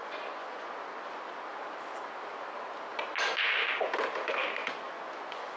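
A pool shot: the cue tip hits the cue ball, a sharp clack as it strikes the black 8 ball, then a run of knocks and rattles as the 8 ball drops into a pocket. The sounds come about two and a half seconds in and are over within about two seconds.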